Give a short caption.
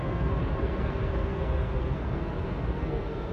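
Jet airliner's engines running steadily while the aircraft stands on the runway: a constant low rush with a faint steady whine.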